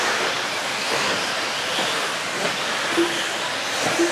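A field of electric 1/8-scale off-road RC buggies racing on a dirt track, making a steady hiss-like rush of motors, drivetrains and tyres on dirt.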